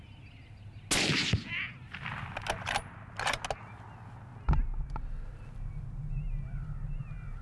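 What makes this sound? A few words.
rifle shot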